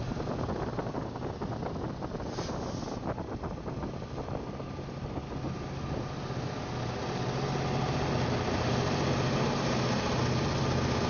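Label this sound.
diesel locomotive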